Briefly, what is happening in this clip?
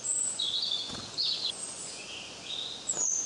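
Small woodland songbirds chirping and calling: many short, high chirps and quick trills in irregular bursts. A few sharp taps stand out between the calls.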